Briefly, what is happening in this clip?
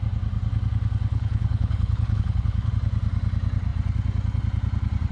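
Triumph Bonneville Bobber Black's 1200 cc parallel-twin engine idling steadily at a low, even pitch, with no revving.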